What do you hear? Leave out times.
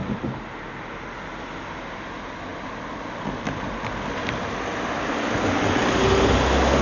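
Road traffic.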